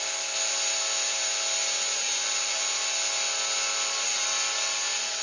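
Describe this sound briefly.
Machine spindle running as a 4 mm coated drill, fed by hand, bores into a hardened steel file: a steady whine with high hiss.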